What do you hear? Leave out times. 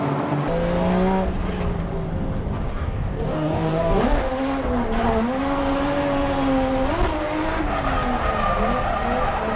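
Toyota Chaser JZX100 drift car's engine revving up and down again and again through the slides, with tyre squeal.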